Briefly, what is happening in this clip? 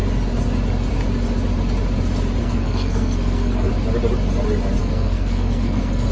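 Steady low rumble with a constant hum, from a running machine.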